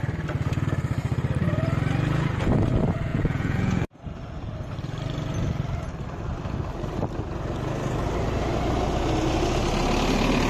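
Motorcycle engine running steadily while riding, with rushing wind and road noise. The sound breaks off briefly about four seconds in, then returns with the wind noise and a lower rumble stronger.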